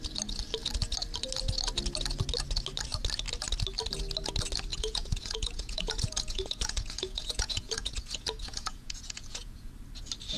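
Pine cone rubbed against the ear of a binaural ASMR microphone, close up: a dense, crackling run of many small clicks as the scales catch and flick. It thins out briefly near the end.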